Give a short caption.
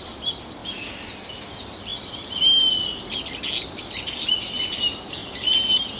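Several small birds chirping together in a dense, continuous chorus of short high calls, with a few longer held whistled notes.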